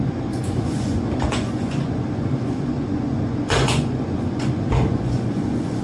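Computer keys clicking: a few light clicks, then one sharp, much louder key click nearly four seconds in as the login link is entered, followed by two softer clicks, over a low steady room hum.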